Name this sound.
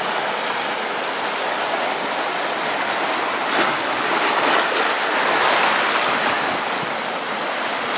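sea waves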